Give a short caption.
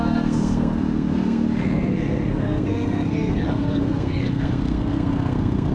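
Motorcycle engine running while riding.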